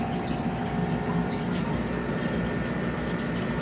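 Aquarium water and air bubbling steadily from sponge filters, with a faint steady hum from the pump running.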